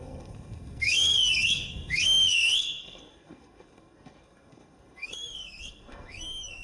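A man whistling two loud, high, swooping calls, each dipping and rising before it holds, given as a supposed celebratory call that is a coded signal. From about five seconds in, fainter whistles of the same shape answer, repeated about once a second.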